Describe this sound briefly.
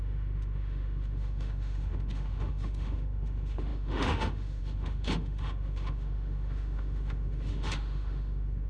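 A pickup truck's engine idling steadily, with scrapes and metal knocks as scrap is shifted and loaded into the truck bed.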